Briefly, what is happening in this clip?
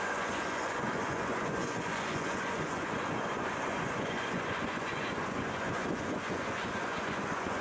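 Freight cars of a mixed freight train, tank cars, lumber-loaded flatcars and boxcars, rolling past at speed: a loud, steady rush of steel wheels on the rails.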